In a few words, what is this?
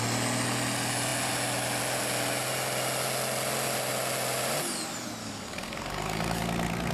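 tractor engine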